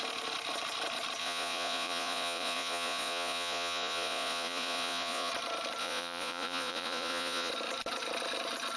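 Two-stroke motorized-bicycle engine, a Minarelli 70cc vertical cylinder kit on a Grubee GT5 bottom end, running steadily through its expansion-chamber pipe.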